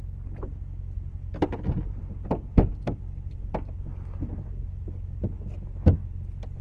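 Scattered faint clicks and knocks, about half a dozen, over a low steady hum in a formula race car's cockpit while its engine is not running.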